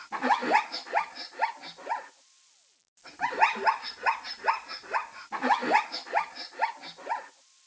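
Zebra barking call: strings of quick, yelping barks, about five a second, each falling in pitch. The call comes in three phrases of a couple of seconds each, with a short burst near the end.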